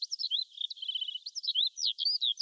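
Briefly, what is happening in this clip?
Birds singing: a busy, high run of chirps, sweeping whistles and short trills, with no low sound at all. It is a short recording looped over and over.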